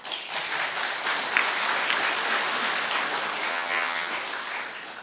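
Audience of seated delegates applauding, a dense patter of many hands that builds just after the start, holds steady and dies away near the end.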